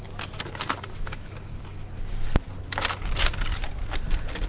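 Rustling and light clicks of hands handling a paper instruction sheet and small parts, with one sharp click about two and a half seconds in and a denser burst of rustling about three seconds in.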